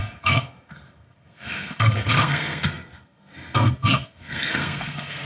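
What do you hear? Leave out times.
Gear oil, Liquid Moly 75W-90, glugging out of an upturned plastic bottle into a drivetrain fill hole.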